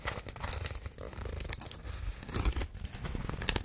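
Fingernails scratching on a piece of corrugated cardboard, close-miked for binaural ASMR, with some quick taps. The strokes are short and irregular.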